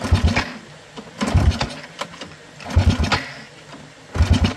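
Motorbike engine being cranked in four short bursts about a second and a half apart, turning over quickly each time without starting.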